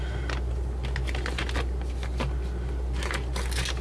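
Small plastic bag crinkling as it is handled, with scattered light clicks; the crinkling is densest near the end.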